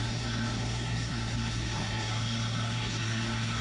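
Kubota compact tractor's diesel engine running at a steady, unchanging pitch as the tractor creeps across the ground.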